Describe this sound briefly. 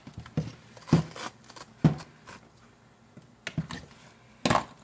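McNett camo tape, a stretchy fabric wrap, being unrolled, peeled and wrapped by hand around a rifle stock: scattered rustling and peeling with sharp knocks and clicks as the rifle is handled.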